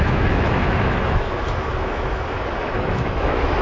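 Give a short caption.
Wind rushing over the microphone and tyre noise from a Varla Pegasus electric scooter riding fast downhill, with a thin high whine from its hub motors that comes and goes.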